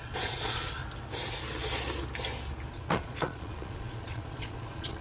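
Chapagetti noodles slurped loudly from chopsticks in two long pulls, then two sharp clicks of tableware a little after three seconds in.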